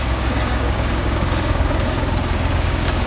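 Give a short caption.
V-22 Osprey tiltrotor flying overhead with its proprotors tilted up, its twin rotors giving a loud, rapid, steady beat under engine noise.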